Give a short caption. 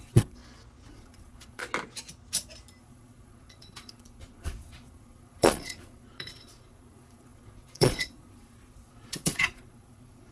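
Scattered metallic clinks and knocks of small steel parts and tools being handled: Helicoil thread inserts, the insert installing tool and the axle bearing hub being turned and set down.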